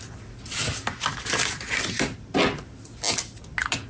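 Paper dollar bills handled and slid into a binder's cash envelope, heard as a series of short, faint paper rustles.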